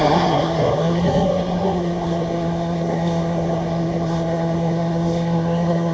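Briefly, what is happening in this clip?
Car engine heard from inside the cabin, running at a low steady speed with a couple of brief dips in pitch.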